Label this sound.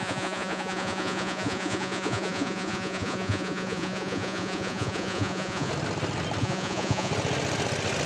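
engine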